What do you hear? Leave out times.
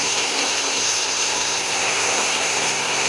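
Angle grinder with a wire cup brush scrubbing rust off a steel knife blade: a steady motor whine that wavers slightly in pitch as the brush loads against the metal, over a constant hiss of wire on steel.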